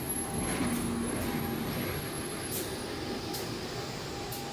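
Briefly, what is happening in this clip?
Locomotive-hauled passenger train pulling into a station: a steady low engine rumble, wheels clicking over rail joints, and a thin high squeal on and off as it slows.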